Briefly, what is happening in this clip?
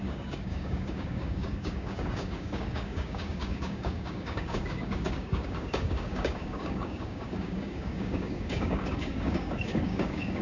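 Railway carriage riding along the track, heard on board.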